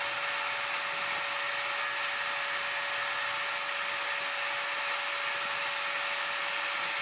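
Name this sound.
angle grinder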